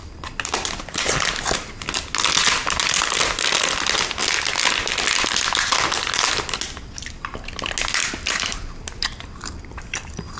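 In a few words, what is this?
plastic wrapper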